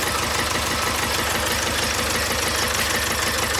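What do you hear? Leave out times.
Citroën 1.6 HDi four-cylinder diesel idling with a steady, rapid clatter, running with no oil in it after about twenty minutes without oil.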